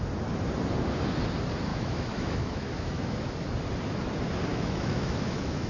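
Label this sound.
ocean waves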